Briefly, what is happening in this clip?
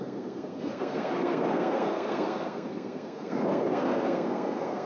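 Sea surf.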